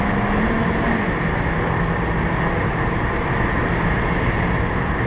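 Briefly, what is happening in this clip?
Suzuki Swift engine running hard at speed, heard inside the cabin under heavy road and wind noise.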